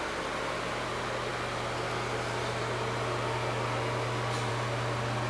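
A steady mechanical hum: a strong, even low drone with a constant hiss above it.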